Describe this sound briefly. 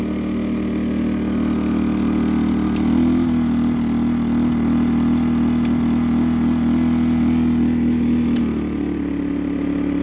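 Yardworks 950W inverter generator running steadily under a light-bulb load, its engine speed stepping up or down a few times.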